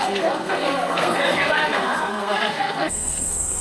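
Several people talking at once in overlapping chatter. About three seconds in the voices stop and a steady high-pitched buzz with a low hum takes over.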